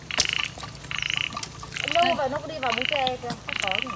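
A frog calling over and over, short buzzy calls repeated evenly a little more than once a second, five in all. A single sharp click comes just after the start, and women's voices join in the second half.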